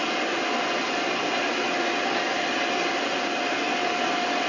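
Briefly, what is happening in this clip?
Steady machine running, with a steady whirring tone.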